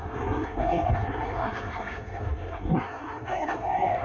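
Several people chatting and talking over one another, with one sharp knock about three seconds in.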